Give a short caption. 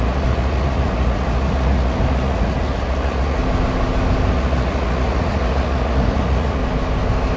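A dhoni's engine running steadily while the boat is under way, a constant hum of several fixed tones over a low rumble.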